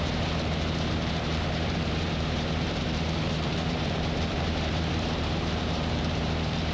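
Cessna 150 in cruise flight: its Continental O-200 four-cylinder engine and propeller drone steadily, with a hiss of airflow over the airframe.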